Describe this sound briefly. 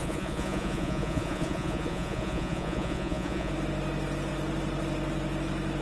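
Deutz-Fahr Agroplus 90 F tractor's diesel engine running steadily while driving along a lane.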